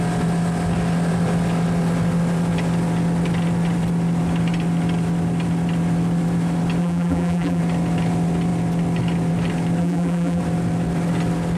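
Outboard motor driving an aluminium skiff at steady cruising speed, one constant engine tone with no change in pitch. The tone cuts off shortly before the end.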